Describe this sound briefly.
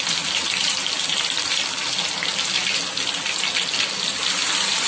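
Masala-coated prawns deep-frying in hot oil in a kadai: a steady sizzle full of small crackles.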